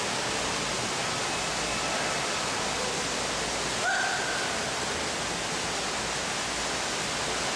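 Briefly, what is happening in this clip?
A steady, even rushing noise that stays at one level throughout.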